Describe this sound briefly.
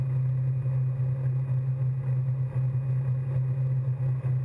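Steady low drone of a wake boat's engine running at constant speed under way, with water rushing.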